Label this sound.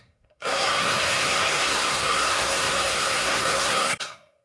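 impact wrench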